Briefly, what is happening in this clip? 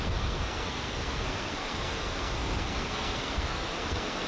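Steady rushing wash of ocean surf, with irregular low rumbles of wind buffeting the microphone.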